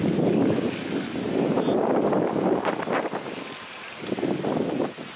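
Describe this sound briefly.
Wind buffeting the microphone in irregular gusts.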